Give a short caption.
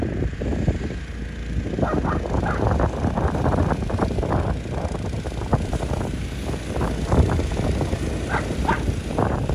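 A dog barking and yipping again and again as it chases a radio-controlled toy car, with the small car's motor running underneath.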